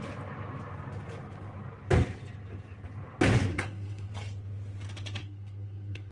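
Kenwood oven door being swung shut: a knock about two seconds in, then a louder bang as the door closes a second later, followed by a steady low hum.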